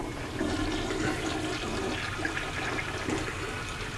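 Toilet flushing: a steady rush of water through the bowl.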